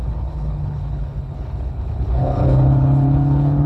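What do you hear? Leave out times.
The 1972 Alfa Romeo Giulia Super's twin-cam four-cylinder engine, heard from inside the cabin, driven hard at full chat.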